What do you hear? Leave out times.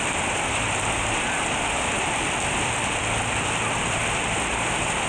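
Heavy rain falling steadily on a wet street and the shelter roof overhead.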